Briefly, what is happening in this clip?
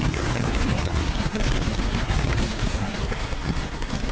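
Car at speed on a race circuit.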